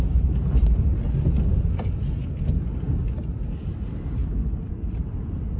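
Low, steady rumble inside a vehicle's cab as it drives over a rough stubble field, with a few light knocks about two seconds in.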